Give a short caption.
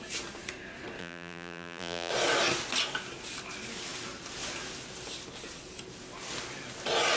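A paper trimmer's blade drawn along its track, slicing strips off a sheet of white paper.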